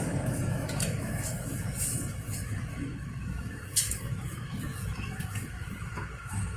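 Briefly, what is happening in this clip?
Coach bus engine rumbling low and steadily, heard from inside the passenger cabin, growing gradually quieter, with a few light clicks.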